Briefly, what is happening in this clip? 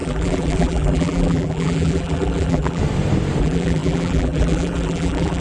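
Wind buffeting the microphone of a moving motorcycle, over a steady low engine hum and road noise.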